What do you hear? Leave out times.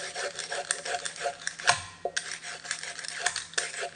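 Carrots being peeled with a vegetable peeler.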